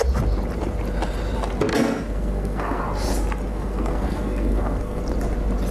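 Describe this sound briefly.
Close-miked eating: wet chewing and slurping of noodles.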